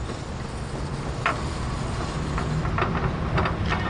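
Light metallic clicks as a rivet is pushed into a drilled hole in a steel truck chassis frame rail: one sharp click about one and a half seconds in, then a few lighter ones near the end. Underneath is a steady low machine rumble.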